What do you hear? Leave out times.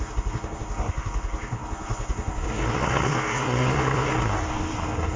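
Mondial 100 cc single-cylinder motorcycle engine heard from the rider's seat, pulsing at low revs.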